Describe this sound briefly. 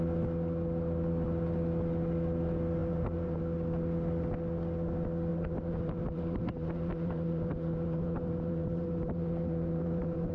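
Outboard jet motor of a small home-built polyethylene jetboat running at a steady cruising throttle, its pitch holding even, with scattered short knocks as the hull meets the chop.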